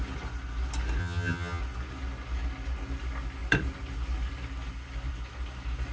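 Water left in the bottom of a hot pot on the stove sizzling as it heats and dries off, over a steady low hum. A few light ticks, and one sharp click about three and a half seconds in.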